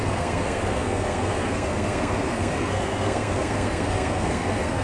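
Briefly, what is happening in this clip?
Indian Railways passenger coaches rolling past a station platform as the train pulls out: a steady rumble of wheels on the rails with a low hum underneath.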